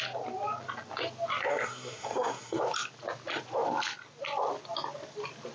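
Close-miked chewing and lip-smacking of a person eating pork and rice by hand: irregular wet smacks and clicks from the mouth, over a low steady hum.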